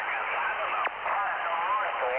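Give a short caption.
Shortwave single-sideband reception on a Kenwood HF transceiver: a steady hiss of band noise.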